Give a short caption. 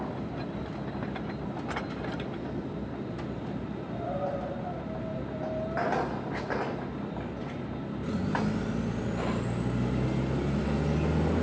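Workover rig's engine running at idle with a few metal clanks.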